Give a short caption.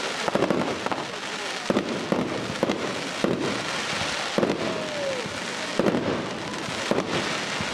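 Aerial fireworks display.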